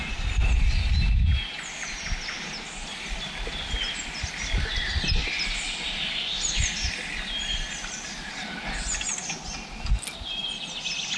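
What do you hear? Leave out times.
Many birds chirping and singing, short overlapping calls throughout, faint.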